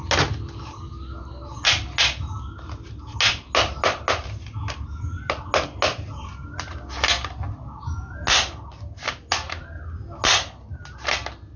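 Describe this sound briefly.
Plastic toy guns clicking and knocking as they are handled and their triggers worked.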